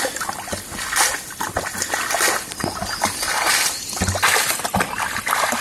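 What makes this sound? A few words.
water splashing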